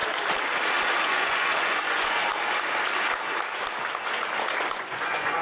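Audience applauding: a dense, steady clatter of many hands clapping at once.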